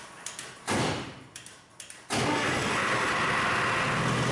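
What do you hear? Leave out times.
MEP-004A military diesel generator's four-cylinder diesel engine being started.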